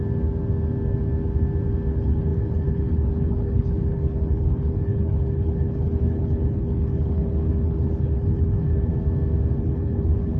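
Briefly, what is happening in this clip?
Airbus A319 jet engines and airflow heard from inside the passenger cabin: a loud, steady drone with a constant whine, not rising or falling.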